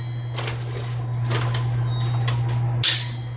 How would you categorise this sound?
Sound effects > Objects / House appliances